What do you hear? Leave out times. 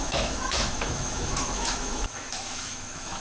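Wide noodles cooking in a wok of boiling water on a gas stove.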